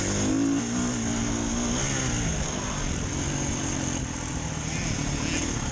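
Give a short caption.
Dirt bike engine revving up and falling back over and over as the bike is ridden hard on a motocross track.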